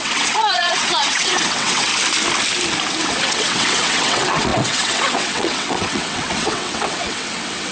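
Water splashing in the shallow splash pool of an inflatable water slide as children land and move about in it, with a child's high-pitched call about half a second in and other children's voices.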